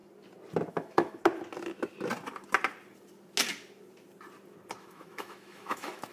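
Blue clear-glue and Tide slime being poked and squeezed by fingers in a plastic container, giving irregular sticky clicks and pops, with one louder snap about halfway through.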